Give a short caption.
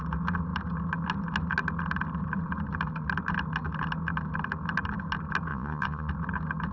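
Riding noise of a handcycle rolling along a paved road: a steady rumble from the tyres and frame, with many small irregular ticks and rattles.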